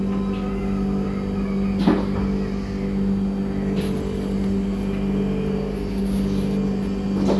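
Steady low electrical hum, with two faint clicks, one about one and a half seconds in and one near the end.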